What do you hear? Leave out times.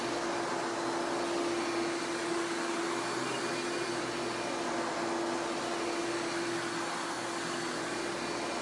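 Hoover Legacy WidePath upright vacuum cleaner, a direct-air design, running steadily while it is pushed back and forth over carpet: a constant motor whine over a broad even rush of air and beater brush.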